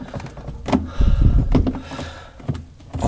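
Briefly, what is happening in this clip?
Handling noise from a refrigerator's plastic thermostat housing and regulator knob: scattered knocks, clicks and rustling as the parts are pressed home.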